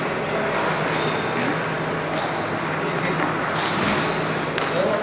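Table tennis ball clicking off paddles and the table in scattered, uneven knocks, over background voices in a large hall.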